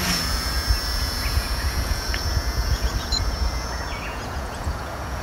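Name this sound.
RC helicopter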